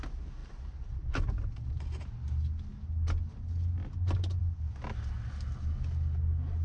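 Scattered clicks and knocks of plastic trim and fittings as a Mercedes W126's center console and radio are worked loose. The sharpest knock comes about a second in, and a low rumble underneath strengthens from about two seconds in.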